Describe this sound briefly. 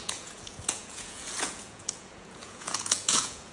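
Paper and cardboard packaging being torn open and handled: irregular crackles and short ripping sounds.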